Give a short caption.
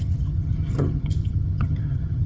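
Star Wars: Unlimited trading cards being flipped through by hand: scattered soft clicks and slides of card stock as each card is moved to the back of the pack. A steady low hum runs underneath.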